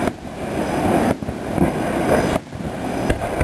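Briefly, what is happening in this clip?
Aerial fireworks display.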